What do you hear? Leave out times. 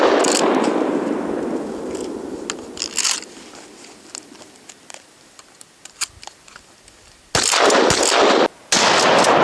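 Pump-action 12-gauge shotgun (Fabarm Martial, 12.5" barrel) fired in fast strings.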